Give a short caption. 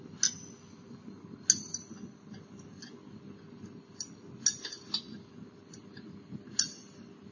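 Stirring rod clinking against a glass beaker, about seven sharp ringing clinks at uneven intervals, while beeswax melts into liquid paraffin on a water bath. A faint steady low hum runs underneath.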